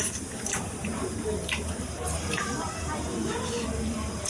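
Pressure cooker heating on a gas burner: a low steady hum with a handful of sharp, irregular ticks and clicks.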